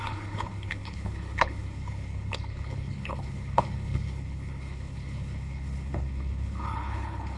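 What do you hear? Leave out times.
Silicone spatula stirring melted melt-and-pour soap base with gold mica in a glass Pyrex jug: soft scrapes and occasional light clicks against the glass, over a steady low hum.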